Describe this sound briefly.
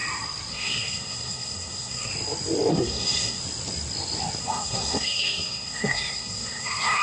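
Forest ambience: a steady high-pitched insect drone.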